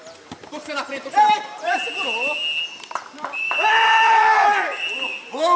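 Players shouting on an outdoor football pitch, over two long blasts of a referee's whistle about a second in length and nearly two seconds in length, the second joined by a long held shout. The whistle is typical of the full-time whistle ending the match.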